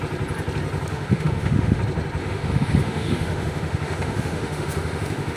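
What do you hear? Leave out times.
Motorcycle engine idling steadily, a low, even running sound with fast regular pulsing.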